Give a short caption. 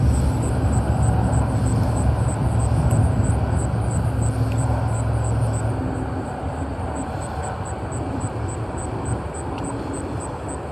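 Outdoor ambience.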